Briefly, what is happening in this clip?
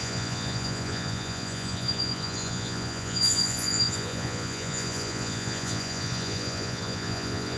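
Busy road-junction traffic: a steady din of motorcycles, cars and buses moving through a roundabout, with a few short high-pitched tones.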